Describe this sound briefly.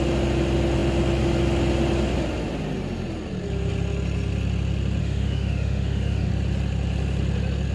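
Vermeer mini skid steer engine running steadily at raised revs.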